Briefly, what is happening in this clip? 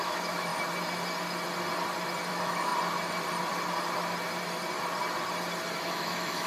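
Metal lathe running and turning a large metal disc held in its chuck, a steady machining whir with a high hiss from the cut.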